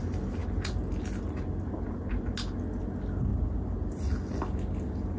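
Eating with the fingers: wet squishing as tandoori chicken and biryani are pulled apart by hand, then biting and chewing, with a few short sharp wet clicks scattered through.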